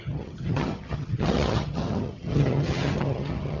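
Soft, irregular scuffing and rustling of an inflatable boat being hauled up by a grab handle on its side tube.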